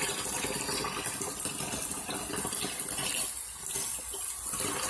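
Bathroom sink tap running hot, with water splashing as a clay face mask is rinsed off by hand. The flow thins briefly a little past the middle.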